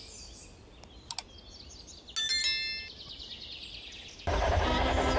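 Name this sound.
toy train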